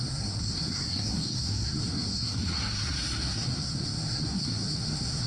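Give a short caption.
Steady high chirring chorus of insects, finely pulsing, over a low steady rumble.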